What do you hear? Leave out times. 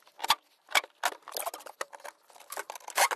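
Irregular clicks, clatter and rustling of hand work on a metal floor panel, a screwdriver working at its screws, with no power tool running.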